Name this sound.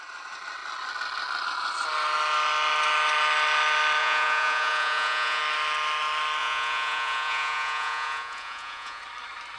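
model train horn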